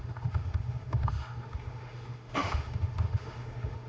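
Computer keyboard typing: scattered keystrokes with dull low thuds, over a steady low hum.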